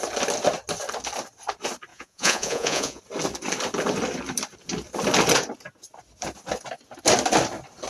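Rustling of a duvet and a bag being handled for packing, with the bag shaken out, in irregular bursts with short pauses.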